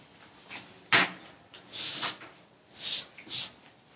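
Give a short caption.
Kitchen handling sounds: scattered knocks and clinks of bowls, a knife and utensils being picked up and set down on a counter.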